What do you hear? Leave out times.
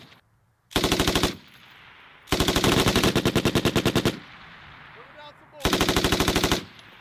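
Belt-fed M249 and M240 machine guns firing a string of bursts of automatic fire.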